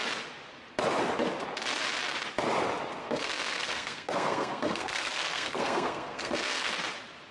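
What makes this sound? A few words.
fireworks cake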